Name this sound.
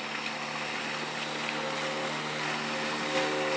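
outboard motor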